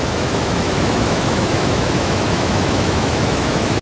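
Water pouring over a stepped stone weir: a steady rush that builds slightly at first and cuts off abruptly near the end.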